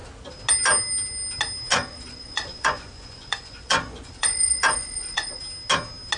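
A clock ticking steadily, about two ticks a second, with alternating stronger and weaker ticks.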